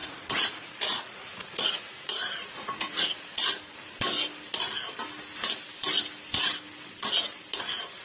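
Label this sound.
spoon in wok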